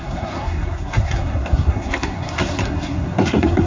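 Plastic cap and seal of a 5-litre white vinegar jug being worked open by hand, with a scatter of small plastic clicks and crackles, busiest near the end.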